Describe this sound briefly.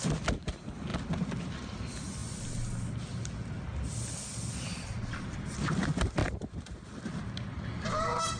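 Canada goose defending its nest: hissing with its bill open.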